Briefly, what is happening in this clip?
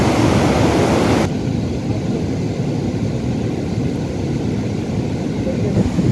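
Loud, steady rushing of white water pouring over a rocky mountain waterfall.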